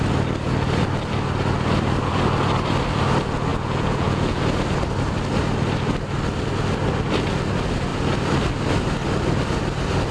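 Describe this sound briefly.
Indian Springfield Dark Horse's 111 cubic inch V-twin running steadily at highway cruising speed, with a constant rush of wind and road noise over it.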